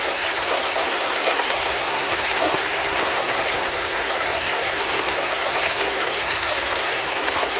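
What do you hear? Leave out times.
Shallow rocky brook flowing and splashing over stones: a steady, even rush of water.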